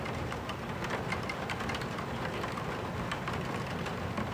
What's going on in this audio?
Soundscapes > Indoors
Interior Rain
Rain hits the skylight in my bedroom. There are two textures: first, the microphone is pointed toward the window, then toward the wall, which produces a muffled sound. * No background noise. * No reverb nor echo. * Clean sound, close range. Recorded with Iphone or Thomann micro t.bone SC 420.